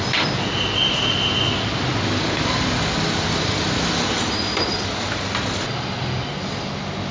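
Busy street-kitchen background: a steady low rumble, with two sharp clinks of crockery about four and a half seconds apart and a brief high squeak between them near the start.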